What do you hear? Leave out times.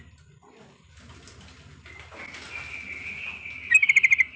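Female yellow-vented bulbul (trucukan) calling.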